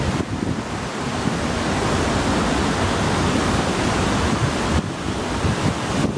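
Shallow floodwater of the Oued Souss rushing over stones and rubble in its riverbed, a steady noise, with wind buffeting the microphone.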